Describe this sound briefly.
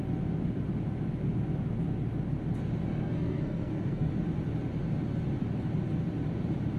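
Cabin noise of a Boeing 787-9 in its climb after takeoff: a steady low rumble of its Rolls-Royce Trent 1000 engines and the rushing air, with a faint even hum above it.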